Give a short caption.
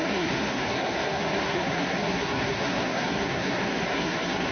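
Waterfall: a loud, steady rush of falling water with no breaks or changes.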